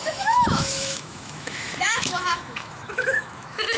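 Children's voices making short, high-pitched wordless calls with gliding, wavering pitch, with a low thud just under a second in.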